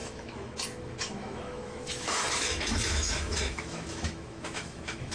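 A person getting up from a desk chair and moving about: scattered light clicks and knocks, with a louder stretch of rustling and a low thump about two seconds in.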